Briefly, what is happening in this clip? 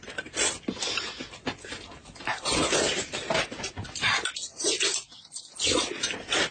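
Close-up eating sounds: wet slurping, sucking and lip-smacking as soft kiwi fruit is bitten and sucked and a thin yellow liquid is sipped from a spoon, in an irregular run of short noisy bursts.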